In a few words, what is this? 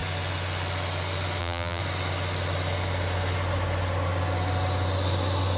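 tractor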